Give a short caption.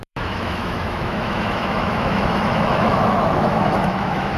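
Road traffic on a street.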